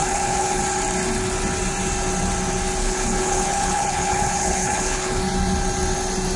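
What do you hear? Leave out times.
CNC rotary-head quilting sewing machine running: a steady high whine from its drives and stitching head.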